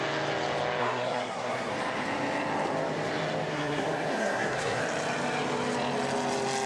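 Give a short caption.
Several race car engines running hard as a pack of cars passes on the track, overlapping engine notes rising and falling with throttle and gear changes.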